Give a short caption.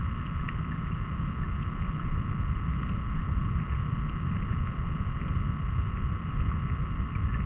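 Underwater river ambience picked up by a submerged GoPro Hero 10.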